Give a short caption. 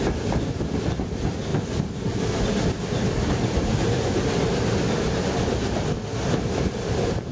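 Narrow-gauge steam train running at speed, heard from a carriage: a steady rush of wheel and running noise mixed with wind buffeting the microphone.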